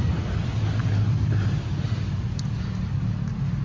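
Steady low rumble with no speech over it.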